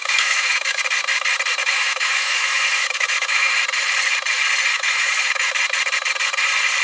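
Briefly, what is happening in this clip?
Anycubic Kossel delta 3D printer printing: its stepper motors whine steadily over the hiss of its fans as the effector makes constant short moves. There are two brief lulls in the motion, and a single faint click late on.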